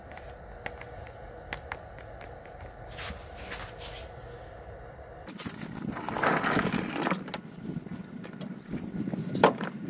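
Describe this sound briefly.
Irregular metal scraping, clinking and knocking as a van's front driveshaft is worked at the hub from underneath.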